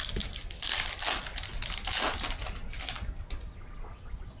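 Shiny foil wrapper of a Panini Prestige football card pack being torn open and crinkled by hand, in loud crackling bursts through the first three seconds or so, then quieting.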